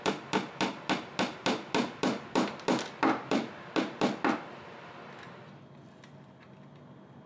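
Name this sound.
hammer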